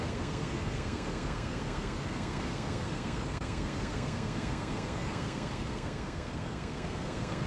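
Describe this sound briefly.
Small waterfall and stream rushing over boulders: a steady, even rush of water.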